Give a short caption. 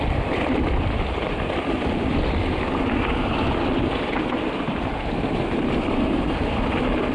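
Mountain bike riding down a trail: a steady rush of wind and tyre noise, with a few sharp knocks from bumps.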